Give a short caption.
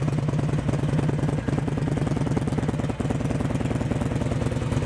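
2004 Harley-Davidson Electra Glide Ultra Classic's air-cooled V-twin running at a steady idle through its Vance & Hines aftermarket exhaust.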